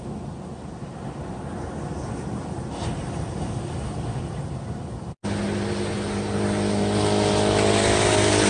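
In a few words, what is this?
vehicle engine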